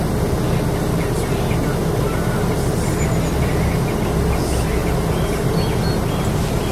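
Steady low outdoor rumble with a few faint, short high chirps scattered through it.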